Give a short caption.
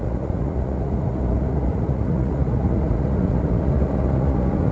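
Mercedes S500e plug-in hybrid's 3.0-litre twin-turbo V6 under full acceleration in a high gear, its note climbing slowly and steadily over a constant rumble, growing gradually louder.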